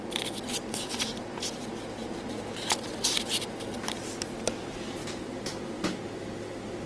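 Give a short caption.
Old paper coin wrapper crinkling and rustling as fingers handle it, in short crackly spells with a few light ticks, over a steady low hum.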